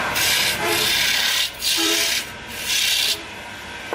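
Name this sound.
wood lathe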